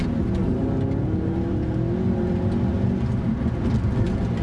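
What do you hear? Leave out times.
Subaru Impreza 22B's turbocharged flat-four accelerating hard from inside the cabin, its note climbing and dropping back several times as it is driven up through the gears.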